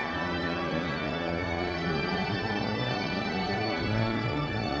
Organ concert Marienkirche - 7/7 Organ concert Marienkirche
07 Johann Sebastian Bach_ Prelude D-Dur